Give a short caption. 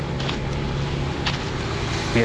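Road traffic passing on a highway.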